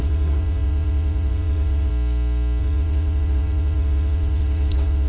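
Steady low electrical mains hum with a faint buzz of evenly spaced overtones, with a small click just after the start.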